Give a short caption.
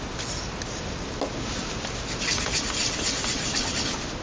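Small handling sounds from hands working at an Olympus M-1 camera's top plate: light scratching and rubbing.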